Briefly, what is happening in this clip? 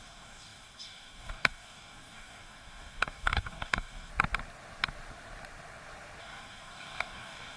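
Bicycle riding along a city street: steady wind and road noise, broken by sharp, irregular clatters and knocks as the bike jolts over rough pavement.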